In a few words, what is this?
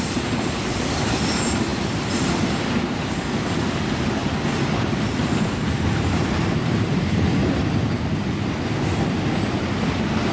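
train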